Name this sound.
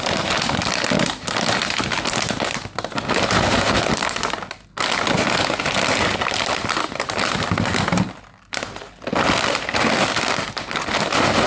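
snack packet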